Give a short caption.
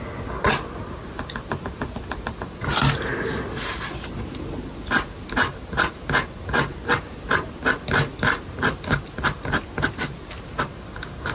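Fine-tipped ink pen drawing quick short strokes on watercolour paper.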